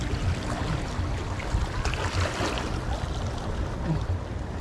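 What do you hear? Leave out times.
Outdoor waterside ambience.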